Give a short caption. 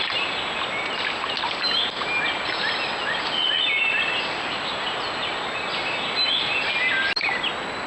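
Birds singing and chirping in many short repeated phrases over a steady background hiss, with a thin steady high tone underneath.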